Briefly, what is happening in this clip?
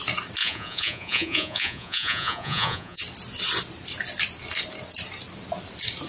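Close-miked chewing as a person eats stir-fried potato and cabbage with rice: many short, soft wet mouth clicks and smacks at irregular intervals.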